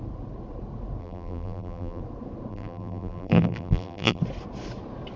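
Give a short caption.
Low, steady rumble of a car creeping forward and coming to a stop, heard from inside the cabin.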